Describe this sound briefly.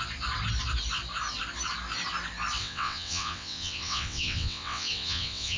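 Small birds chirping busily and without pause, many short, high, falling chirps overlapping, with a couple of low bumps.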